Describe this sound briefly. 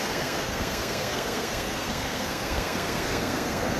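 Sea surf washing over a rocky shore.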